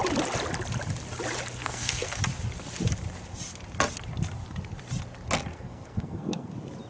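A hooked carp splashing and thrashing at the surface as it is drawn over the landing net, followed by a few sharp clicks and knocks of tackle being handled.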